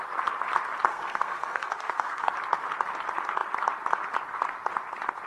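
An audience applauding: many hands clapping steadily and fairly faintly, without a break.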